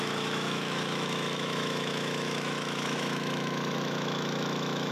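An engine running steadily at one speed, an even low hum that does not change.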